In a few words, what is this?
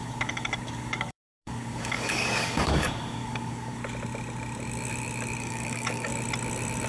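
toy motor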